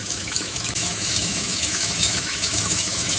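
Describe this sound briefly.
Kitchen tap running into a stainless-steel sink while chanterelle mushrooms are rinsed by hand under the stream, with splashing and small knocks of handling.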